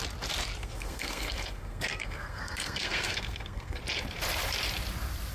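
Small waves washing over a shore of smooth round pebbles (mongdol), the stones rattling and clicking against each other as the water runs up and draws back. There are several rattles about a second apart over a steady low rumble.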